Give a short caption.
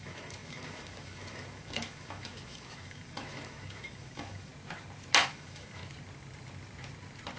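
Rolled paper tubes made from advertising flyers handled and bent upward by hand: faint scattered small clicks.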